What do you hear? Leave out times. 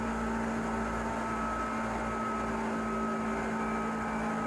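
Seibu 10000 series electric train running at a steady speed, heard from inside a passenger car: a steady motor and gear hum with several held tones over the rumble of wheels on rails.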